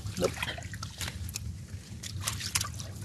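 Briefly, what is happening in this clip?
Hands squelching and sloshing through shallow muddy water, with irregular small splashes and trickles.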